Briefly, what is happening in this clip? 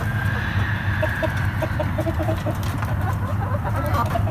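Chickens clucking inside their coop, with short calls coming on and off throughout, as the hens wait to be let out. A steady low hum runs underneath.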